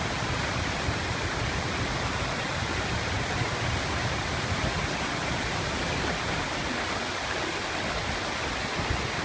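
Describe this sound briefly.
Water falling in thin sheets over the edges of a fountain's stone walls into the pool below: a steady rushing splash.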